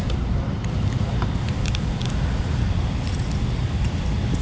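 Steady low wind rumble on the microphone, with a few light metallic clicks as pliers work a lure's hooks out of a fish's mouth.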